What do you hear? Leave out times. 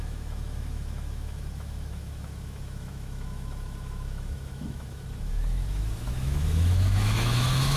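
BMW 335xi's twin-turbo straight-six with a DCI intake, idling.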